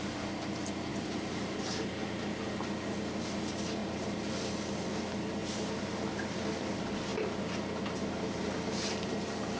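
Electric hand massager buzzing steadily against the scalp, with one short knock about six and a half seconds in.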